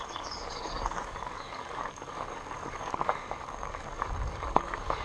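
Fat bike rolling over a stony dirt trail: big tyres crunching on gravel and the bike frame and suspension fork rattling with irregular clicks and knocks, with wind buffeting the microphone in low rumbles now and then.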